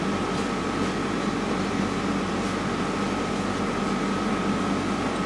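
Steady fan-like hum and hiss with a faint, constant high whine, unchanging throughout.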